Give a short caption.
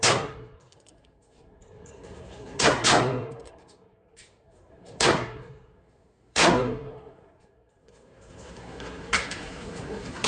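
Heritage Barkeep snub-nose single-action revolver firing inside an indoor range.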